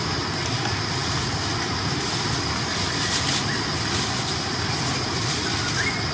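Steady outdoor background noise with a faint, steady high-pitched whine, a few brief chirps, and a sharp click near the end.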